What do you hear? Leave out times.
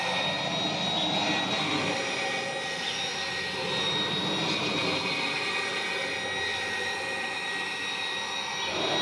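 Kirby G4 upright vacuum cleaner running steadily, its motor and aluminium fan giving a high whine over the rush of air. The sound swells now and then as the head is pushed back and forth over the rug.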